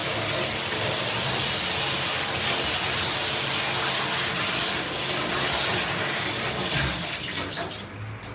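Kitchen tap running steadily into the sink as dishes are washed under it, shut off near the end.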